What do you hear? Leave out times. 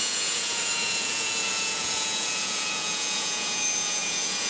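AiResearch Garrett GTP70-9 gas-turbine APU running, a loud high turbine whine over a rushing roar.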